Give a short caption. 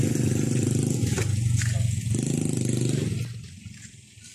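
Yamaha motor scooter's engine idling steadily under men's conversation.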